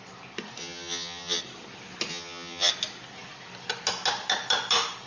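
Metal icing spatula clicking and tapping against kitchen utensils: a few scattered clicks, then a quick run of about six louder taps near the end.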